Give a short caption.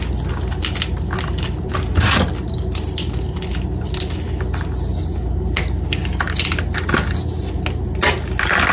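Blocks of Ader gym chalk crushed by hand: irregular sharp cracks and crunches as the blocks snap and crumble.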